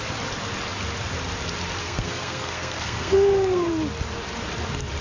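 Steady hiss of rain falling. A brief pitched cry that falls in pitch comes a little over three seconds in and is the loudest sound.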